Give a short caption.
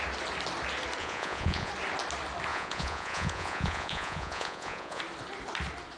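Audience applauding steadily.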